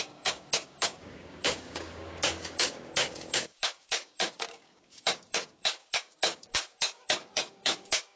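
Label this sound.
hammer on anvil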